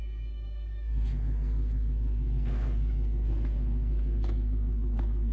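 2020 Dodge Charger Hellcat's supercharged 6.2-litre V8 idling with a deep, steady rumble that comes in abruptly about half a second in. A few faint clicks sound over it.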